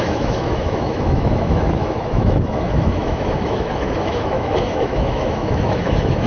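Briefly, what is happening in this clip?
Passenger train hauled by an ALCo diesel locomotive, heard from a coach while running: wheels clattering over the rail joints under the steady note of the diesel engine.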